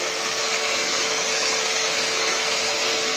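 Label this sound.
domino joiner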